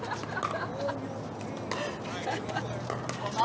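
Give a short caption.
Pickleball rally.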